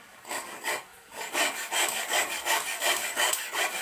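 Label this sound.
hand saw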